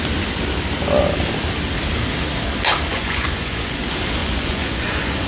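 A single sharp crack about two and a half seconds in, over a steady outdoor hiss: a chicken egg tossed from a balcony hitting below and breaking.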